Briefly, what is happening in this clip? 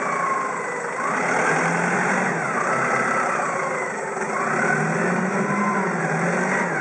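Clark C40 4-tonne diesel forklift engine running.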